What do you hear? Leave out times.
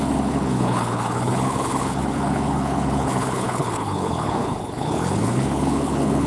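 Kubota B2441 compact tractor's three-cylinder diesel engine struggling in deep mud.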